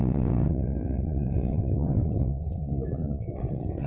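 Steady low rumble of riding a Hero Splendor Plus motorcycle, engine and wind on the microphone blended together, with no clear engine note. A higher hiss fades out under a second in.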